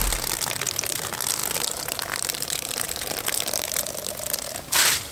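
Water poured in a thin stream onto the cold ashes of a dead campfire, splashing and pattering on the ash. Two brief louder surges come near the end.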